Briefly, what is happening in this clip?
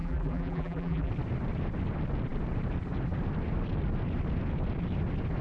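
Motorcycle riding at highway speed: steady wind rush on the handlebar-mounted microphone over the engine's drone.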